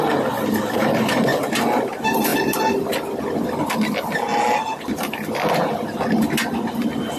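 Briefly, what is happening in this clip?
Inside a car driving slowly: low engine and road noise, with indistinct voices in the background.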